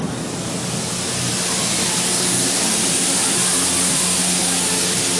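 Compressed-air paint spray gun with a cup beneath, spraying paint: a steady hiss of air and atomised paint that swells over the first couple of seconds, then holds.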